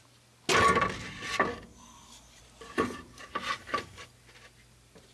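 Hammer blows on a rusted steel exhaust tailpipe joint under a 1966 Chevy Biscayne: several ringing metal clanks, the first, about a second in, the loudest. The blows are meant to knock the seized tailpipe off the muffler outlet sleeve.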